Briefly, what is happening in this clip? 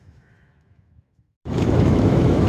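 Heavy wind rumble on the microphone while travelling in or on a moving vehicle, with the vehicle's running noise beneath.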